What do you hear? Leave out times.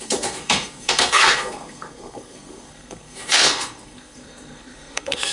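Kitchen knife chopping carrots on a plastic chopping board: a few clusters of sharp knocks.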